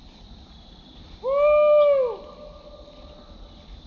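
A hound gives one long bawl of about a second, rising quickly in pitch, holding, then sliding down at the end and trailing off faintly.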